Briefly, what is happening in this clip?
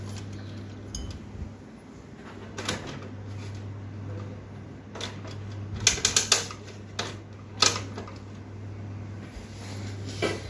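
Irregular plastic clicks and knocks from an HP LaserJet Pro MFP M227fdn laser printer being handled and powered up, over a steady low hum. The clicks come in small clusters.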